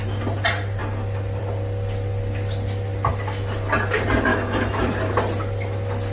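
Small clicks and knocks from a plastic bucket and jars being handled: one sharp click early, then a cluster of light knocks and rustles around the middle, over a steady low hum.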